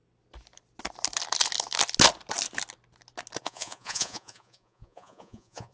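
Foil card-pack wrapper being torn open and crinkled by hand, a dense crackling run that peaks about two seconds in, followed by lighter scattered crinkles and clicks as the cards are handled.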